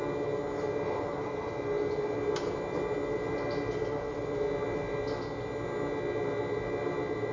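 Running sound inside a Siemens VAL 208 rubber-tyred automated light-rail car moving slowly: a steady hum with several steady high whining tones over a low rumble. A short sharp click about two seconds in.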